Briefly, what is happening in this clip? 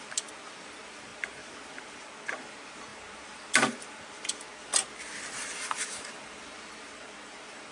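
Sunkko 737G spot welder firing pulses to weld battery straps onto the ends of drill battery cells: a series of short sharp snaps at uneven intervals.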